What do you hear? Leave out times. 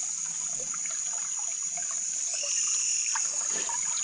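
Night-time chorus of insects: a steady high buzz.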